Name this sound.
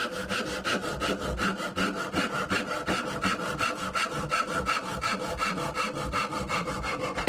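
saw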